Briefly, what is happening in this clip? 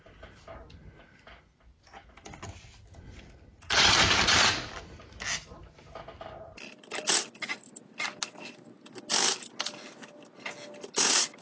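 Small metal clicks and clinks of a hand tool and screws as cover screws are taken out of a motorcycle engine case.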